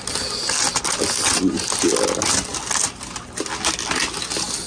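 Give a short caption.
Paper mailing envelope being roughly torn open and crinkled by hand.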